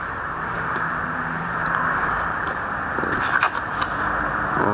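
Steady background hum and hiss, with a few faint clicks of a card and a foam gimbal case being handled; a voice starts just before the end.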